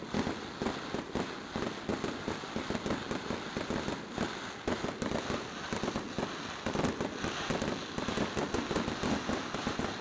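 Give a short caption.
Aerial fireworks display: a dense, unbroken barrage of crackling and bangs from bursting shells.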